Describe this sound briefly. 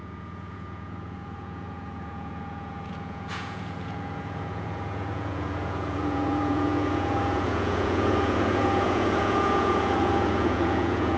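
KiwiRail DL class diesel-electric locomotive approaching at the head of a container freight train.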